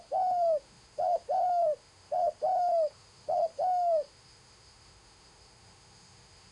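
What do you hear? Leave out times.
Spotted doves cooing: a run of repeated low, paired coos.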